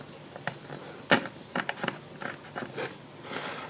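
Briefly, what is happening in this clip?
Small plastic toy figures and playset pieces being handled. There are a few light clicks and taps.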